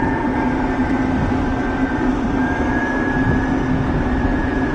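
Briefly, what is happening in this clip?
Electric motorcycle riding along a street at a steady pace: a high motor whine that drifts slightly in pitch as the speed changes, over a steady lower hum and a rumble of wind and road noise.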